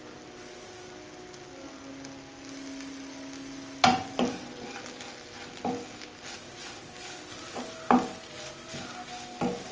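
Shredded jackfruit stir fry sizzling softly in a nonstick wok. About three and a half seconds in, a wooden spatula starts stirring and tossing it, with several sharp scrapes and knocks against the pan.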